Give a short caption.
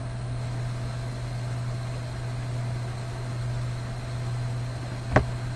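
Steady low hum and hiss of background recording noise.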